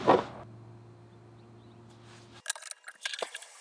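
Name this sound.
metal tools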